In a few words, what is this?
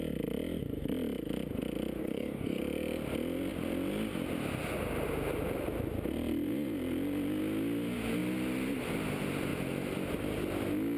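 dirt bike engine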